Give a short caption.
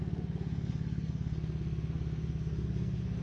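A few clattering knocks.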